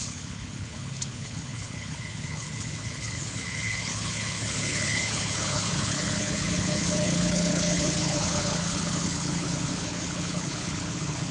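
Low engine rumble of a motor vehicle over a steady hiss, swelling to its loudest about seven and a half seconds in and then easing off.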